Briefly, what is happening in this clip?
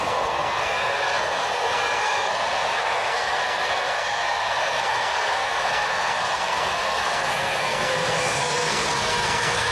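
Passenger train of Corail coaches rolling past.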